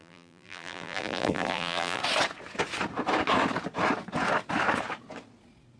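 Sandpaper rubbing against the cut end of a PVC pipe in a run of quick back-and-forth strokes, smoothing off its rough edges. The strokes start about half a second in and stop near the end.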